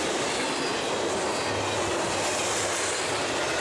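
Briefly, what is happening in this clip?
Double-stack intermodal well cars rolling past at close range: continuous steel-wheel-on-rail noise with a high-pitched wheel squeal, dipping briefly a few times.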